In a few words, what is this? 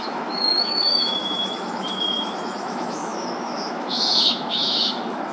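sparrow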